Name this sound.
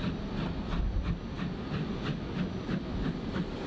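steam train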